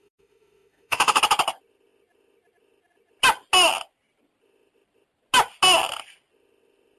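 Tokay gecko calling. A short rapid rattle of about ten beats comes first, then two two-syllable "to-kay" calls about two seconds apart, each a short first note and a longer second note that falls in pitch.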